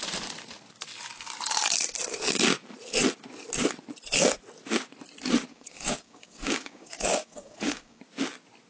Grabbing some potatochips and chewing them.